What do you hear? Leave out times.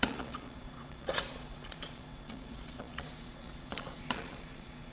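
Eating rice and chicken curry by hand: scattered sharp clicks and taps of fingers and food on a stainless steel plate, with chewing, over a steady low hum.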